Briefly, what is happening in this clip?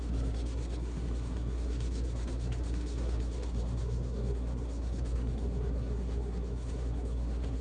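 Metal polish being buffed by hand onto a bare steel pistol slide (a Taurus 709 Slim): a soft, steady back-and-forth rubbing, over a low steady hum. The slide has been stripped of its black finish and is being polished toward a mirror shine.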